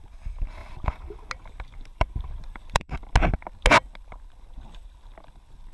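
Paddle knocking against an inflatable kayak and splashing in fast-flowing water: irregular sharp knocks and thuds, loudest about three to four seconds in, over a low rumble.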